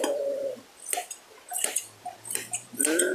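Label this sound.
wire saw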